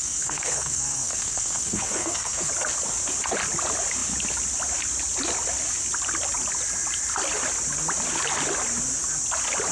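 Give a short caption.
Feet wading and splashing through a shallow, rocky stream, with water sloshing around legs in irregular steps, over a steady high-pitched hiss.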